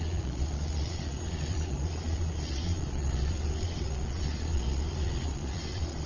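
Night insects calling in grass: a steady high-pitched trill with softer chirps pulsing under it about once a second, over a constant low rumble.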